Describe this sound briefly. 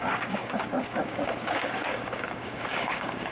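Newfoundland puppies about three weeks old making faint grunts and whimpers as they play, with scattered small clicks and rustles of paws on the paper lining.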